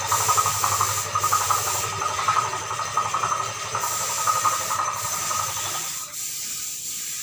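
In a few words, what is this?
hiss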